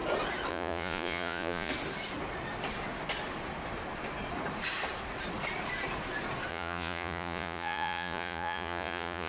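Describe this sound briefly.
Heritage train carriage rolling along the track: a steady rumble of wheels on rail with clicks and knocks from the joints.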